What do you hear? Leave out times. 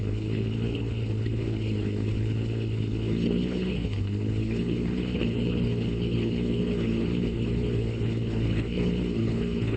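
Off-road vehicle's engine running at a steady, low crawling speed.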